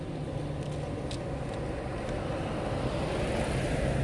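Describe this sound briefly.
Car passing by.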